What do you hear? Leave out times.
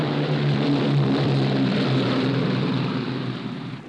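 Propeller aircraft flying low overhead.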